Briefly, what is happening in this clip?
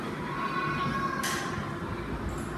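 Steady low background rumble of room noise.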